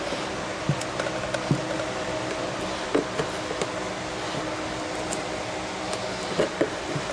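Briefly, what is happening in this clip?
Small scattered clicks and scrapes of a pick tool prying along the glued seam of a baked headlight assembly, the heat-softened sealant cracking as the lens is worked loose from the housing. A steady fan-like hum runs underneath.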